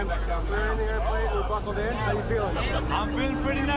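Small jump plane's engine running steadily, heard from inside the cabin as a low drone, with several people chattering over it.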